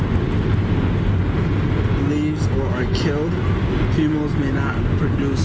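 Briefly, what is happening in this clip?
Steady road and engine noise of a car driving at speed, heard from inside the cabin as a continuous low rumble.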